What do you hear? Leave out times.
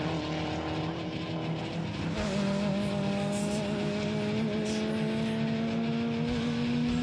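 Race car engine running hard at high revs.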